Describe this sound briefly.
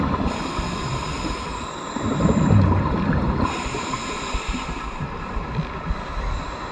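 Scuba diver breathing through a regulator underwater: a short hiss on each inhale.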